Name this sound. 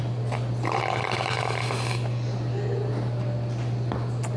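straw slurp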